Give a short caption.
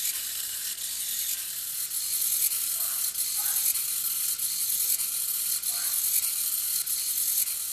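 Hobby servo motor's gear train running as it swings the conductor figure's baton arm, a steady fine clicking buzz.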